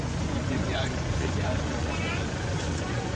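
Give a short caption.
Steady outdoor background noise with a low rumble, faint voices and a few short high chirps.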